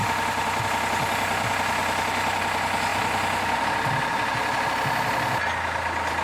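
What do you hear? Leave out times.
Engine of a GTB-2000 cable percussive drilling rig running steadily.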